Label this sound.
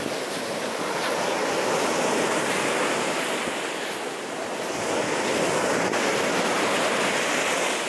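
ocean waves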